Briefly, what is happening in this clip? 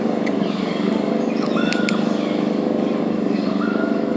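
A steady engine hum.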